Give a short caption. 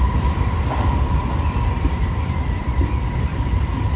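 Seibu 30000 series electric train running at speed, heard from the front of the train: a steady low rumble of wheels on rail with a thin, steady whine over it.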